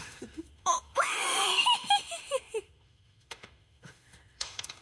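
A man laughing for about two seconds, followed by a few light clicks.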